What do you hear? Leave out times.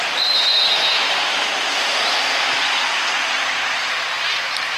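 Airplane passing overhead.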